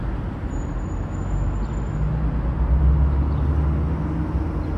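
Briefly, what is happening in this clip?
Berlin U-Bahn train running.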